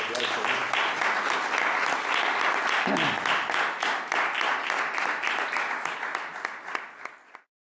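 Audience applauding: a dense patter of hand claps that thins out toward the end and cuts off suddenly shortly before the end.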